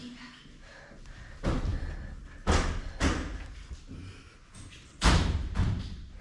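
A door banging: four heavy thuds, the loudest a little past four and a half seconds in.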